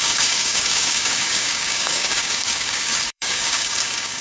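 Marinated chicken pieces sizzling and crackling in hot oil in a frying pan, a steady hiss as they are briefly fried. The sound cuts out for an instant about three seconds in, then carries on a little quieter.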